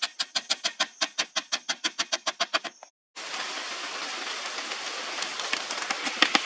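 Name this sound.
knife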